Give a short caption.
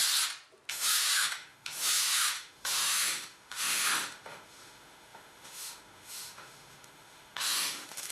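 Single-edge razor blade scraping cured fiberglass resin off a balsa wing panel.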